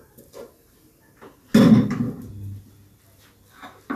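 Spoon working through a plate of cooked vermicelli filling with faint small clinks, and one loud knock of dishware about two seconds in that rings out briefly; a couple of lighter knocks near the end.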